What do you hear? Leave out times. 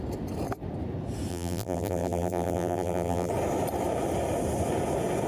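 Metal scraping, rubbing and clinking as a stainless steel stovetop coffee maker is filled with grounds and fitted to a small gas canister stove.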